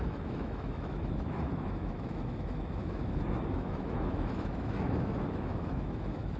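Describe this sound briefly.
Dark ambient drone: a dense, steady rumbling wash of noise made from processed field recordings of car assembly plant machinery, with small swells in level.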